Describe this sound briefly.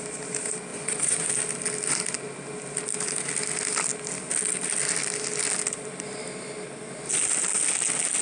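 Clear plastic zip-lock bags crinkling and rustling in irregular bursts as they are handled and shifted in a pile, over a faint steady hum.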